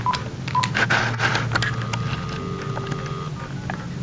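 Uniden cordless phone handset being keyed to reach voicemail: short keypad beeps and button clicks, then a steady tone from the handset for about a second and a half.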